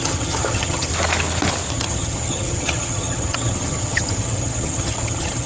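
Steady high-pitched insect chorus, with a few light clicks, the sharpest just under one and a half seconds in.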